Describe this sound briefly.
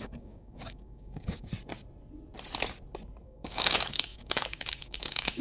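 Scattered rustles and taps as a cardboard box of mini ice cream cones is handled and opened.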